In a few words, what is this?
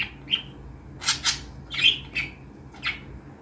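budgerigar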